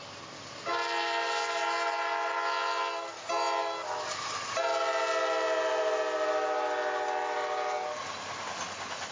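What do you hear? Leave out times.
Freight locomotive air horn sounding a chord of several notes as the train approaches the grade crossing.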